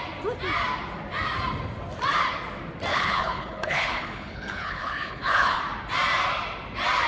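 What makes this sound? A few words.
cheerleaders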